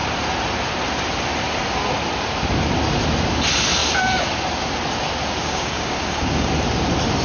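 A fire engine's air brakes give one short, loud hiss about three and a half seconds in, over the truck's steady low engine rumble.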